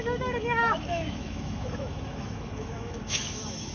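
A voice calls out briefly over steady low outdoor background noise. Near the end a sudden hiss comes in.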